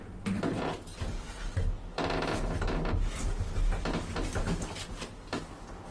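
A wooden door's lever latch clicking and the door opening, then an inner sliding door being pulled open along its track, with scattered clicks and knocks.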